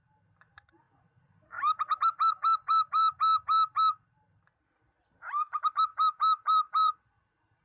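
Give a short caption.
Female zebra dove calling a male, the call used to lure male zebra doves. Four phrases of quick, evenly repeated cooing notes, about eight to ten notes each.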